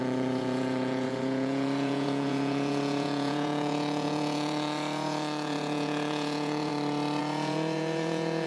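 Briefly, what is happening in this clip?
Portable fire pump's engine running at full throttle under load, driving water through the attack hoses.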